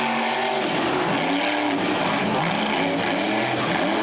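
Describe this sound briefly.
Monster truck engine revving hard, its pitch swooping up and down again and again as the truck is driven and jumped on a dirt track.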